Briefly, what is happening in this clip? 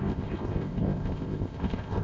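Wind buffeting the microphone of a camera on a cantering horse, over the drumming of hooves on grass.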